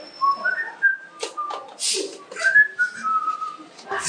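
A person whistling a string of short notes at varying pitches, broken by a few short hissing breaths.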